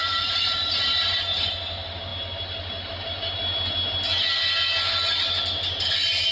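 Indian Railways diesel locomotive rolling past as the express arrives, its engine running with a steady low throb under the rumble of wheels on rail. Steady high squealing tones ride over it, and a hiss rises about four seconds in and again near the end.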